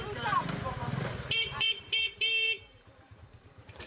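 Vehicle horn honking four times in quick succession, three short toots and then a longer one, over a voice.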